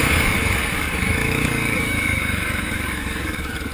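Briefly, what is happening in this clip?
Honda XR600R's air-cooled four-stroke single-cylinder engine running under way off-road, its pitch rising and falling as the throttle is opened and rolled off.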